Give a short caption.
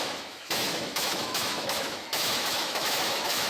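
A long string of firecrackers going off in rapid, dense crackling bursts inside a burning model palace.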